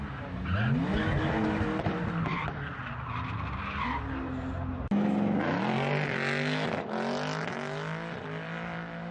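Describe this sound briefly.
Cars drifting: engines revving up and down hard and over and over under throttle while the rear tyres squeal and skid across the tarmac.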